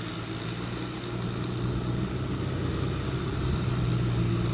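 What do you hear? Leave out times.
Kubota M6040SU tractor's diesel engine running under load as it hauls sacks of rice across a field, its pitch rising and falling with the throttle.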